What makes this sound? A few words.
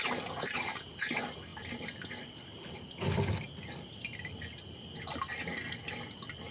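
float valve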